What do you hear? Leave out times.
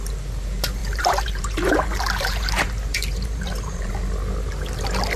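Creek water scooped up in a metal wok and poured back out, trickling and splashing into the stream.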